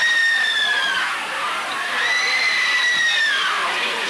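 A crowd in uproar just after a shooting, a loud jumble of voices with two long, high-pitched screams, each about a second and a half long, trailing off at the end.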